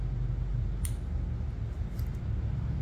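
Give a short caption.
Toenails being trimmed with a nail nipper.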